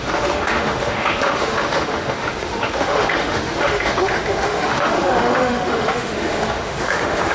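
A store cart rolling over a concrete floor, its wheels and frame giving irregular rattles and clicks throughout.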